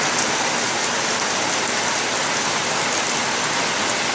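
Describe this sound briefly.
Steady rain falling on trees, grass and the roof, a dense even hiss with occasional louder drips from water running off the eaves; it eases off slightly over the half minute.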